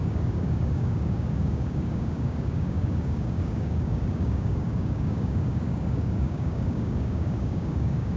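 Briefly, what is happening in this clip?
Continuous soft static noise, even and unchanging, weighted to the low end, so it sounds like a deep, steady rush rather than a bright hiss.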